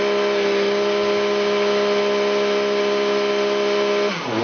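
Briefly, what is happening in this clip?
Boom truck's engine running steadily with a constant hum while its crane lowers a heavy excavator bucket to the ground.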